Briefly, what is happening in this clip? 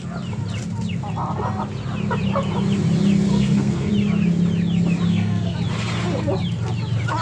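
A flock of Siamese gamefowl chickens clucking as they peck at feed, with a dense run of short, high, falling chirps throughout and a few louder clucks. A low steady hum runs underneath.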